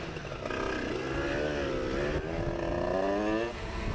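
Moped engine accelerating as the bike pulls away. About a second in its pitch starts climbing steadily for about three seconds, then drops back near the end.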